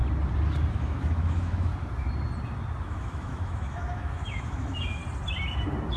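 Steady low wind rumble on the microphone, with a bird chirping in short, quick notes from about halfway in, more often near the end.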